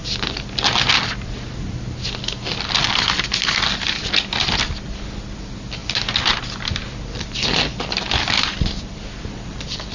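Thin magazine pages being turned by hand, faint paper rustling and crinkling in about five separate page turns.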